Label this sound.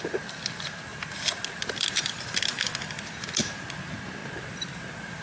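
ocean surf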